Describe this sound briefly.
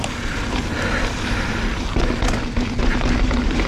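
Santa Cruz Bronson mountain bike rolling down a dirt trail: steady wind rumble on the microphone with tyres crunching over dirt, and scattered sharp clicks and rattles as the bike goes over bumps.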